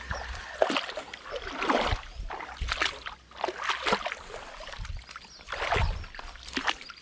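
Splashing and sloshing in shallow, weedy water, in irregular surges about once a second, as a hooked snakehead is drawn in through the grass.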